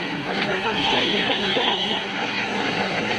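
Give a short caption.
Busy street ambience: steady motor traffic and the chatter of passers-by.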